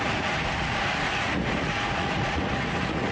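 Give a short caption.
Steady drone of a light propeller aircraft's engine, with wind noise on the microphone.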